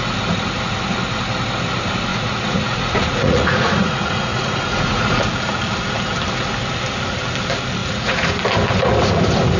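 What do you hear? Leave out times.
Work truck's engine running as it pulls away down the street.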